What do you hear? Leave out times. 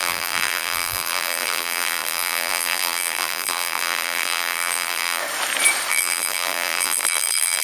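Mountain bike riding over a rough dirt trail: tyres crunching over dirt and grit and the bike rattling.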